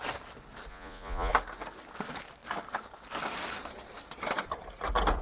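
Packaging being handled while a robotic pool cleaner is unboxed: irregular rustling and crinkling with scattered light knocks.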